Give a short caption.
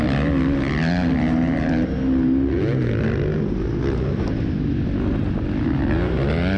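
Motocross dirt bike engine revving hard and easing off over and over, its pitch rising and falling as the rider works the throttle and gears, heard up close from the rider's helmet.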